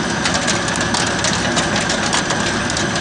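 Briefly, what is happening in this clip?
Doosan CNC turning centre cutting a metal workpiece under coolant spray: a steady whine with dense crackling from the cut and chips.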